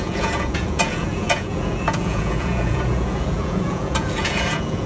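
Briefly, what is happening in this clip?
A steel masher and flat spatula clanking and scraping on a large flat iron griddle as pav bhaji is mashed and pushed into a heap, with frying sizzle underneath.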